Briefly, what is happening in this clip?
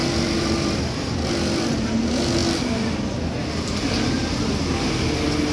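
Industrial sewing machine with a roller puller stitching checked shirt fabric, heard over the steady din of a garment factory floor full of running machines.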